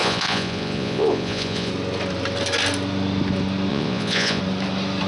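A clattering crash of a smashed VCR's plastic and metal parts hitting concrete dies away in the first half second. A low steady background hum and a few light knocks of debris being handled follow.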